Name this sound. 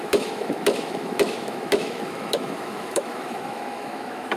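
cordless drill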